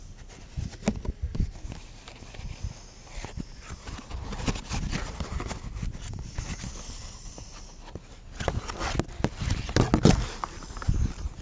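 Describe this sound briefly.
Handling noise from a phone being moved about and brushed against clothing.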